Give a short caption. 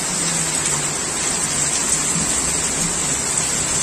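Steady rain falling on rooftops, a dense even hiss with a low rumble underneath.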